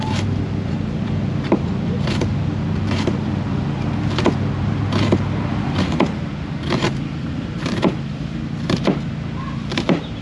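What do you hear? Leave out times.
Chef's knife slicing garlic cloves on a plastic cutting board.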